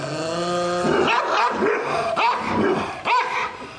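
Rottweiler growling with its teeth bared, then barking about six times in quick succession, an aggressive warning from a dog straining on its leash. The sound drops away near the end.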